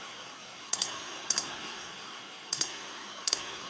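Computer mouse buttons clicking four times in two quick pairs, each click a sharp double tick of press and release, as folders are opened. A faint steady hum runs underneath.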